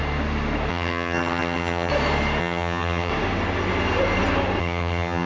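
Low, steady diesel-style engine sound from RC scale construction machines at work, its note shifting a little past halfway, over background crowd noise.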